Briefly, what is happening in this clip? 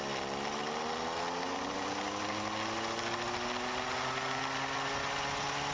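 Bambino go-kart's small engine heard from onboard at full throttle.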